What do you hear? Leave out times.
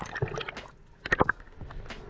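Water gurgling and sloshing.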